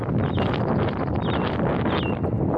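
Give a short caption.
Strong wind buffeting the phone's microphone in a steady rough rush, with several short, falling chirps from birds over it.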